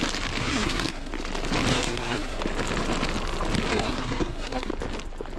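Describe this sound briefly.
Continuous rustling and crinkling of grocery bags being carried close to the microphone.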